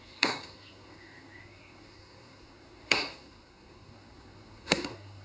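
Kitchen knife slicing through a sugar-coated log of matcha cookie dough and striking the wooden cutting board: three sharp knocks, two to three seconds apart.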